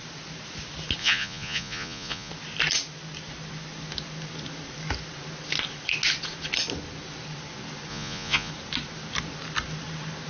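Scattered sharp plastic clicks and taps as a small liquid-makeup tube and its applicator are handled and dabbed. The loudest click comes about two and a half seconds in, with a cluster of them around six to seven seconds, over a faint steady low hum.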